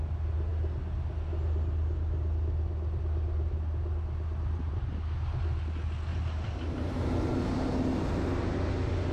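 A vehicle on the move, heard from inside the cab: a steady low engine drone with road noise. About seven seconds in, a fuller engine note with more middle tones joins in.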